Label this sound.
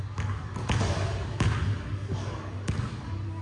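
basketball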